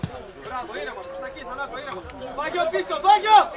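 Several voices calling out and shouting during a football match, with the loudest shout about three seconds in.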